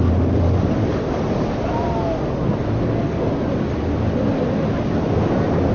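Rough surf and waves with wind buffeting the microphone, over the low steady drone of boat engines.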